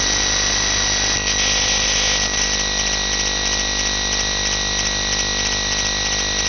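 Steady electrical hum and buzz under an even hiss, with a thin high whine; a faint change in the noise about one and two seconds in. This is line noise with no program sound.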